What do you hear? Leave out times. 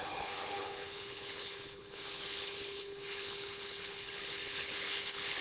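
CNC router spindle running at high speed with an end mill cutting an aluminium plate: a steady high-pitched spindle whine under a loud hissing cutting noise.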